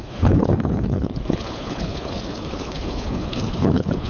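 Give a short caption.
Continuous rolling noise of a bicycle moving along an asphalt path, with wind rumbling on the microphone in irregular gusts.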